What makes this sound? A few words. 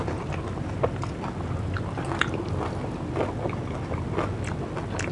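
chewing food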